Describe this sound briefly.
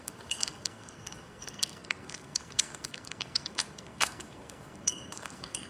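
Young kitten eating wet kitten food from a small porcelain saucer: irregular soft clicks and taps with wet chewing, the saucer now and then clinking with a short ring.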